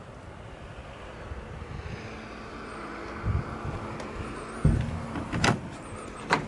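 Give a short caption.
Carbon-fiber cabin door of a fiberglass boat being opened and stepped through: a handful of sharp knocks and latch clicks with footsteps.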